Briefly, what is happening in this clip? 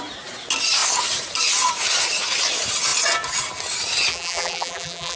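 A metal spatula stirring boiling moong dal in a kadai, scraping and knocking against the pan several times, over a steady hiss.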